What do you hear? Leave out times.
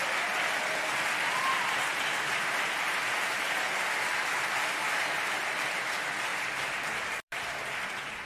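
Theatre audience applauding at a steady level.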